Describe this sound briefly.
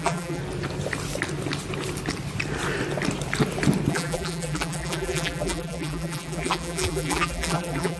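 A dog licking and chewing food out of a black rubber KONG toy: quiet, irregular wet licks, smacks and small tooth clicks on the rubber, a little louder in a few spells.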